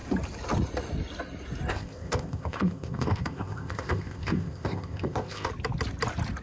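Water lapping against the hull of a small sailing skiff under way, with irregular small slaps and splashes several times a second over a low wind rumble.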